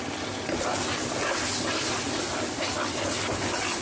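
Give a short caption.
A metal spatula stirs and scrapes boiled fenugreek leaves through a spice paste frying in a metal kadai.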